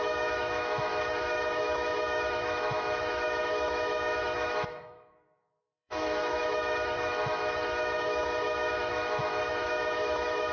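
Hockey goal horn sounding in two long blasts of about five seconds each, a steady chord of several tones, with a short silent gap between them.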